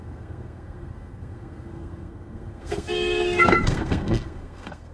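Car horn sounding once for under a second, about three seconds in, over steady road and engine noise inside a moving car. A few loud knocks follow right after it.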